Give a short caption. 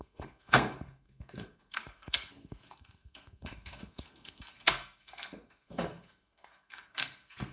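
Irregular clicks, knocks and clatter of a cassette deck being taken apart by hand: plastic and metal parts of the tape mechanism and chassis being handled and knocked, with several sharper knocks scattered through.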